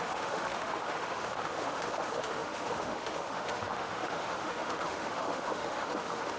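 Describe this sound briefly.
Car tyres rolling over a loose gravel road: a steady, dense crunching crackle of stones under the tyres, with scattered sharp ticks of pebbles.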